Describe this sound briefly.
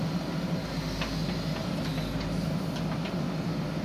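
JCB 3DX backhoe loader's diesel engine running steadily at working revs while the backhoe arm is worked, with a few faint clicks and knocks over it.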